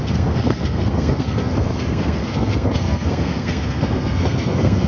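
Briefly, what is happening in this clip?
Steady rumble of construction machinery and street traffic, with a faint steady hum and scattered light knocks and clatter.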